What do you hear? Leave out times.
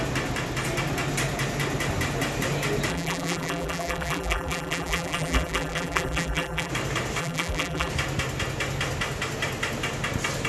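Steady mechanical drone with a low hum and a fast, even pulse, like a running motor or engine.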